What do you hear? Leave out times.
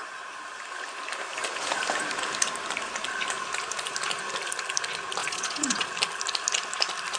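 Two young cats lapping milk from a ceramic bowl.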